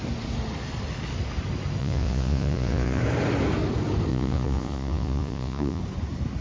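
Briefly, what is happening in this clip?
Traffic passing on a wet street. A backhoe loader's diesel engine runs close by.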